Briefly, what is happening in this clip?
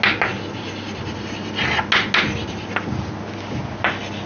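Chalk writing on a blackboard: a series of short, separate scratches and taps as letters are drawn, quiet and irregular.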